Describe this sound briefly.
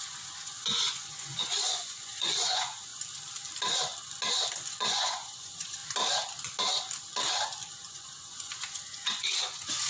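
A spatula scraping and clacking against a wok in repeated, irregular strokes, over a steady high sizzle of egg, sausage and mustard greens frying in hot oil.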